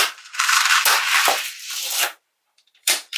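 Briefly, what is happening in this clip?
Small magnetic balls clicking and rattling against one another, with a plastic card scraping over them as a slab of balls is slid off the card into place. A softer scraping rustle comes first.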